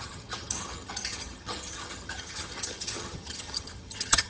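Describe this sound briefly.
Handling noise.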